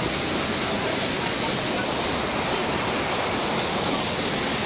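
Fast-flowing floodwater rushing down a street and churning against a wall: a loud, steady rush of water.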